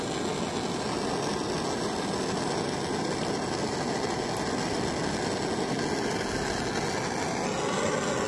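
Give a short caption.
Hand-held propane torch burning with a steady hiss and a faint whistle while heating an engine's governor shaft, with a few light metallic clicks.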